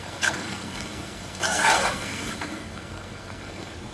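A long metal spoon stirring and scraping through salmon and tomatoes in a metal pot, twice: briefly about half a second in, then louder and longer around two seconds in. Under it the mixture sizzles steadily as its liquid cooks down.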